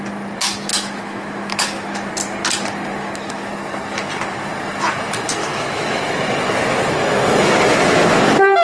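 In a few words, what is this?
train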